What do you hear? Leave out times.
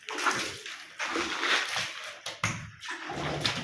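Wet plaster of Paris slurry and sisal fibre being pressed and spread by hand in a casting mould: irregular wet slaps and sloshes.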